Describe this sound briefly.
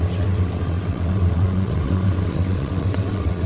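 A steady low engine hum: a motor running at an even pitch without revving.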